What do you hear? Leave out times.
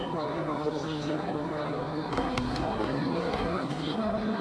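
Outdoor street ambience: a steady buzzing mechanical hum.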